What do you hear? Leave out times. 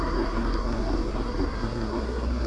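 Steady car running noise heard from inside the cabin: a low engine hum and road or idle rumble, with a thin steady high-pitched tone above it.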